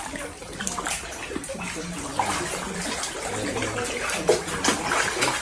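Water splashing and lapping in small irregular splashes as swimmers in life vests paddle through a cave pool.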